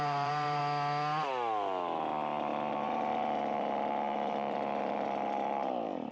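Motoyama two-stroke chainsaw with a modified exhaust running loud at high revs. About one and a half seconds in it drops to a lower, steady speed, then winds down and stops near the end.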